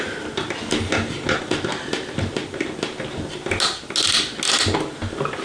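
Small metal screws and a small screwdriver clicking and scraping against a graphics card as it is screwed back together. There are many light ticks, a few louder clattering scrapes about three and a half to four and a half seconds in, and a sharp click near the end.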